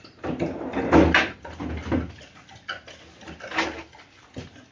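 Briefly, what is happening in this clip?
Food containers and items knocking and clattering against the plastic shelves and bins of a Kenmore French-door refrigerator as it is emptied out by hand. There are several separate bumps.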